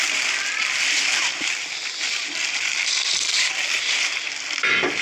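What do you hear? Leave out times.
Thin plastic bag rustling and crinkling as hands break pieces off a wild honeycomb inside it, with small sticky crackles.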